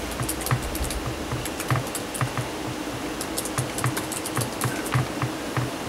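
Typing on the Google Chromebook Pixel's laptop keyboard: a quiet run of irregular key clicks.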